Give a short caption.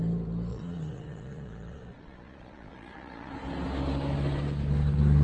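Simca 8's 1200 cc four-cylinder engine running as the car drives, a steady hum with brief rises in pitch as it accelerates. The sound comes in several stretches that cut in and out suddenly.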